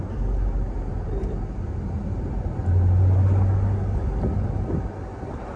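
Chevrolet Corvette Stingray C8 with its 6.2-litre V8 running at low speed while driving with the roof open, a steady low engine hum over road and wind noise. The hum grows louder for about a second around the middle.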